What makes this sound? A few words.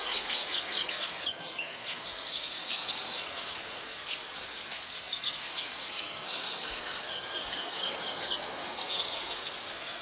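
wind chime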